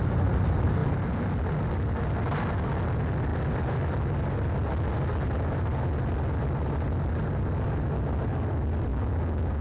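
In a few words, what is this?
race car engines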